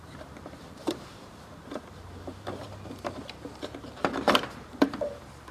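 Hands working a rubber hose and plug at a plastic power-steering reservoir: scattered light clicks and knocks of plastic and metal, with a louder cluster of knocks about four and a half seconds in.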